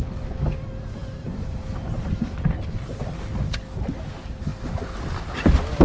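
Wind buffeting the microphone on an open boat deck, a steady low rumble, with a faint steady hum until about five seconds in and a few heavy thumps near the end.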